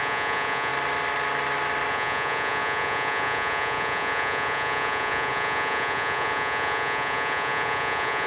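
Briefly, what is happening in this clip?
General-purpose metal lathe converted to CNC, its spindle motor driven by an inverter, running steadily with a hum of several steady tones while the tool turns a rounded end on a metal bar.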